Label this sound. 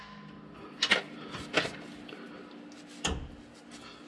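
power tool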